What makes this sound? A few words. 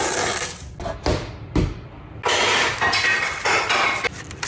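coffee grinder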